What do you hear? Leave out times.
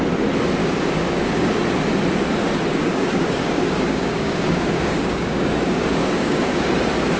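MARTA rapid-transit train standing at an underground station platform, its equipment running as a loud, steady noise that does not change.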